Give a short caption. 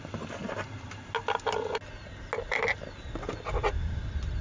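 Hard rounds of sesame brittle (sohan konjedi) clicking and clinking against a metal tray and a cut-glass dish as they are picked up and set down one by one: an irregular run of sharp clicks.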